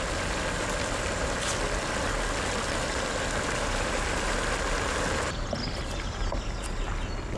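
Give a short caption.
Chopped tomatoes sizzling in a wide wok over a propane gas burner.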